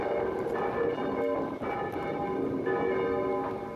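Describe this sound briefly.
Church bells, said to be steel, ringing together in a continuous peal, their strokes overlapping in an uneven, steady stream.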